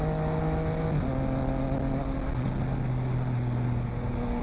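Triumph Trident 660's inline three-cylinder engine running through an aftermarket Zard exhaust while riding. The engine note holds steady, changes about a second in, then carries on evenly.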